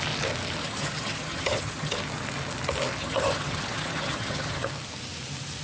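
Cauliflower rice sizzling in oil on a griddle while a wooden spatula stirs it, with scattered short scrapes and knocks of the spatula against the griddle surface.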